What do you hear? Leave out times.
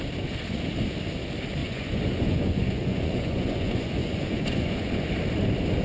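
Mountain bike riding fast down rocky dirt singletrack: wind rushing over the microphone of a rider-mounted camera, with the rumble and rattle of tyres and bike over dirt and rock.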